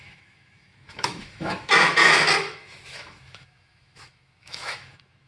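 Door of a rusty 1977 Pontiac Can Am being opened: a couple of sharp clicks about a second in, then a loud scraping rasp lasting under a second as the door swings, and a shorter scrape near the end.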